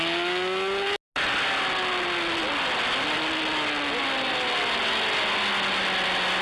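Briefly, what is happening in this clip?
Engine of a vehicle being driven hard on a race circuit. Its pitch rises and falls as it accelerates, brakes and shifts gear.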